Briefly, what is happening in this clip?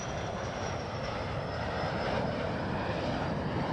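F-16 fighter jet's turbofan engine on a gear-down landing approach.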